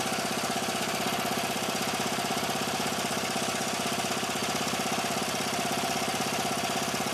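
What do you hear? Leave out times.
Honda Fusion (MF02) single-cylinder four-stroke scooter engine idling steadily. Blow-by gas is pushing engine oil out of a gap at the top of the engine cover near the engine mount. The shop cannot yet tell whether a cracked crankcase or a lifted engine-cover gasket is the cause.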